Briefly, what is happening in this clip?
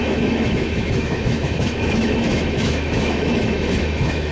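LHB passenger coaches rolling past: a steady low rumble.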